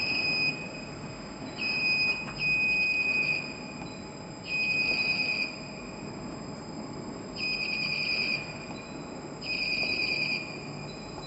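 Control-cabinet alarm buzzer of a PU coating machine sounding in seven shrill, buzzing beeps of about a second or less each, at uneven gaps, over a faint steady high whine. The last beep is the loudest, and the whine stops with it.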